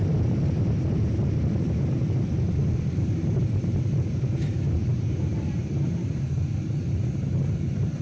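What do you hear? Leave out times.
Airliner cabin noise during the climb after take-off.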